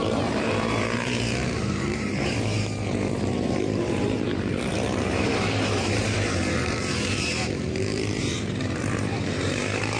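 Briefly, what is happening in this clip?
Motocross dirt bikes running on a dirt track: a continuous engine drone whose pitch rises and falls as the riders work the throttle.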